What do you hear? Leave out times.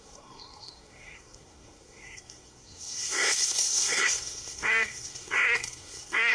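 Hen duck working as a live decoy, quacking.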